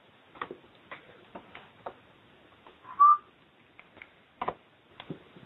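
Small plastic clicks and taps as a screwdriver pries at the hinge cover of a Dell XPS M1210 laptop, about a dozen at irregular intervals. A single short squeak about three seconds in is the loudest sound.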